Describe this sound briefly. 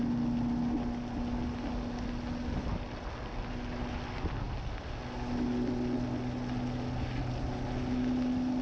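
Electric motor of a Spark Cycle Works Bandit e-moped whining steadily under power while riding, over a constant rush of wind and tyre noise on a wet road.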